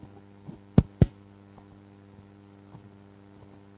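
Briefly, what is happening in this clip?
Steady electrical mains hum from the sound system.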